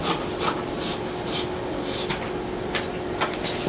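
Fabric scissors cutting through cotton Ankara cloth: a run of short, soft snips at an uneven pace.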